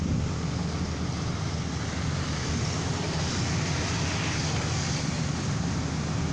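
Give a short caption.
Rice combine harvester running steadily as it harvests a standing paddy crop: a continuous low engine drone with a rushing noise over it.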